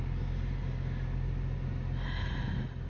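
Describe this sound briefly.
Steady low rumble of a car heard from inside the cabin.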